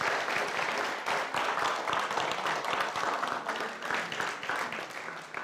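Audience applauding: many hands clapping that start at once, hold steady, then die away near the end.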